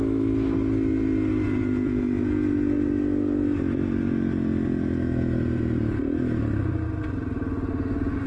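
Yamaha TW200's single-cylinder four-stroke engine running under way, its note dropping in pitch about two and four seconds in and easing off a little near the end.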